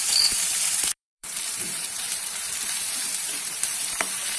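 Chopped onion and curry leaves sizzling steadily as they fry in hot oil in a pan, stirred with a spatula. The sound drops out briefly about a second in, and there are a few light spatula ticks near the end.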